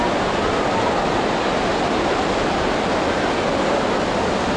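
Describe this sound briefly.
Steady wash of breaking surf mixed with the hubbub of distant voices on a busy beach.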